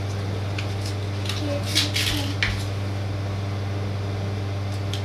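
Steady low hum with a few brief scuffs and rustles about one and a half to two and a half seconds in, as a child moves into the room.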